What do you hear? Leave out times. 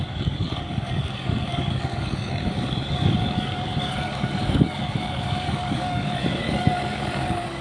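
Tractor diesel engine working under load, pulling an implement through a flooded rice paddy: a steady engine drone with irregular low thumps throughout.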